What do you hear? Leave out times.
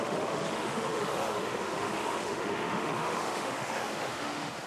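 Steady rush of a stream's running water.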